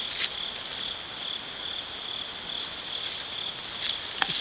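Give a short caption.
Night insect chorus: a steady, high pulsing trill. Scattered sharp clicks and rustles sound over it.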